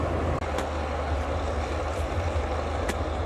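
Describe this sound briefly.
Bulldozer's diesel engine running steadily, with scattered sharp knocks through it.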